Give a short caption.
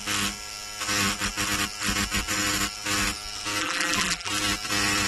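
Cartridge tattoo machine running with a steady electric buzz while its tip taps cased leather as a thumper to smooth and push out a bevel. Louder, harsher stretches come and go irregularly over the hum.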